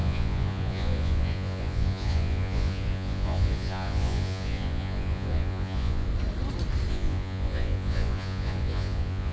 國立臺灣大學National Taiwan University, Taiwan - walking in the university
walking in the university, Bicycle sound, Footsteps
Da’an District, 舟山路272巷1號, 4 March, 17:27